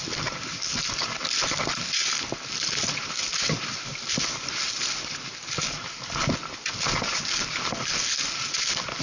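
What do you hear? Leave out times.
Hiker's footsteps crunching through dry leaf litter on a forest path, with hiking poles tapping the ground.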